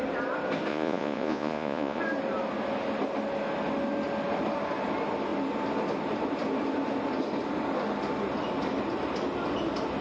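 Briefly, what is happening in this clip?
Izu-Hakone Railway Sunzu Line electric train running along the line, heard from inside its cab.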